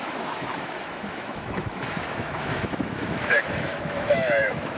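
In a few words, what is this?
wind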